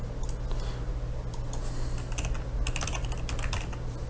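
Typing on a computer keyboard: scattered key presses in a few short runs.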